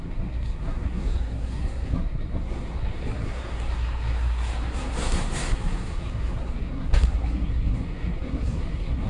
Mudan, Shuangxi - Inside the train
Inside the train, Ordinary EMU, Sony PCM D50 + Soundman OKM II
瑞芳區 (Ruifang), 新北市 (New Taipei City), 中華民國, 29 June 2012, 17:46